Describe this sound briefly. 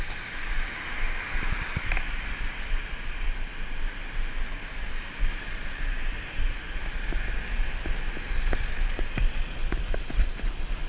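Wind and road noise on a bicycle-mounted camera's microphone while riding.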